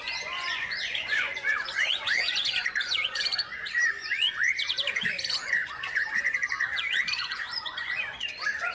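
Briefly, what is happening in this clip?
White-rumped shama (murai batu) singing in a dense, unbroken run of rapid whistles, trills and chattering notes.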